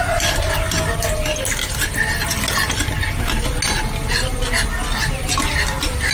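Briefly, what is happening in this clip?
A spoon stirring passion fruit pulp with sugar and lime juice in a glass bowl, scraping and clinking irregularly against the glass, with a few sharper clinks.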